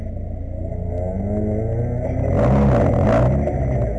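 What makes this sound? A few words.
car engine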